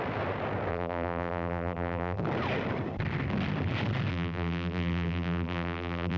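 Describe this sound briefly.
Continuous roar of artillery fire and explosions on an old newsreel battle soundtrack, steady and loud with no single shot standing out.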